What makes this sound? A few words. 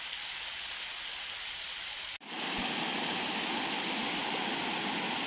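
stream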